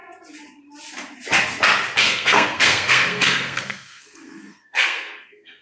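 Handling noise on a kitchen counter: a run of quick scrapes and rustles for about two and a half seconds, then one more short scrape about five seconds in.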